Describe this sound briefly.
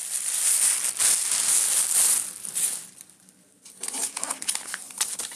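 Loud rustling and crackling of cloth rubbing against the recording microphone, with scattered knocks.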